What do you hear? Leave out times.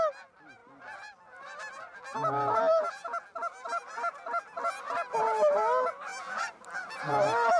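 A large flock of Canada geese honking in flight, many calls overlapping.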